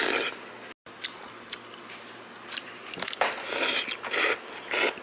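Someone eating jjamppong noodle soup close to the microphone: short slurps and chewing, a run of about five slurps in the second half, with a few light clicks between.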